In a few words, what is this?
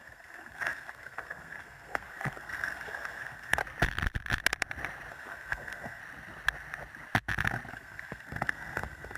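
river water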